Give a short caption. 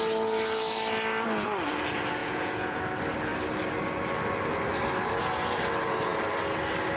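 Several small 850 cc race-car engines running hard at high revs around a circuit.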